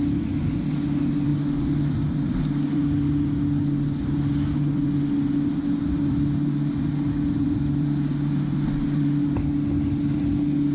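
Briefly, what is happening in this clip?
Small boat's engine running steadily at cruising speed, with a low, even hum over the rush of water and wind past the hull.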